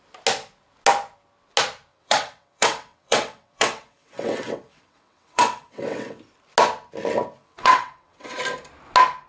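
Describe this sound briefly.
Hammer blows on a metal hoop driver, driving the steel hoops tight onto a small cherry-wood barrel.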